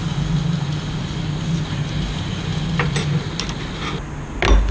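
Hand work on a Stihl MS 270 chainsaw's side plate: a few light ticks from a Torx screwdriver and metal parts, then one sharp knock about three quarters of the way through as the plate or a tool is handled, over a steady low hum.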